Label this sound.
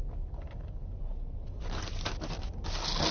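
gravel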